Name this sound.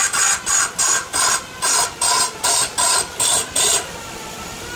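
wood scraping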